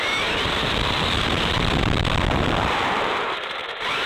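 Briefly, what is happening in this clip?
Onboard sound of a Kyosho Inferno GT RC car with a Novak brushless motor driving fast: a loud, dense rush of wind, tyres and drivetrain, with the motor's thin whine sliding up and down in pitch as the throttle changes.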